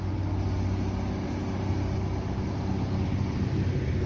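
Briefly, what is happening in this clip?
A Class 158 diesel multiple unit's underfloor diesel engines running as the train moves along the platform, with the rumble of its wheels on the rails.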